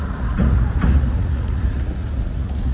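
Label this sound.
traffic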